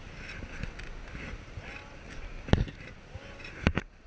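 White-water river rushing around an inflatable raft as it is paddled, with three sharp knocks: one a little before three seconds in and a quick pair near the end.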